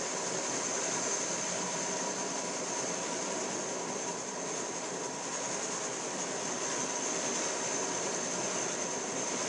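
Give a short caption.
BEF320 three-phase electric scabbler cutting into very hard concrete to take the surface down, a loud steady grinding clatter with a high whine over it, its dust-extraction vacuum running through the hose.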